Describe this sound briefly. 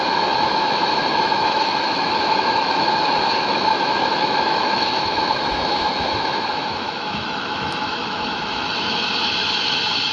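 Small live-steam garden-railway locomotive standing in steam, hissing steadily with a few steady whistling tones in the hiss.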